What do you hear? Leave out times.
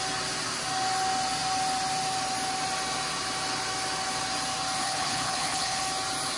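Ridgid 16-gallon wet/dry shop vacuum switched on.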